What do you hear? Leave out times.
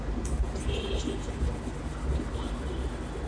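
Staedtler 3B graphite pencil shading back and forth on drawing paper, an irregular scratching of lead on paper, with a few soft thumps.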